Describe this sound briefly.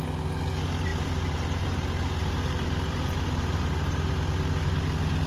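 Swaraj 855 FE tractor's three-cylinder diesel engine running steadily while driving a KS straw reaper, the reaper adding an even noisy wash over the engine's low note. The engine holds its speed without bogging down under the reaper's load.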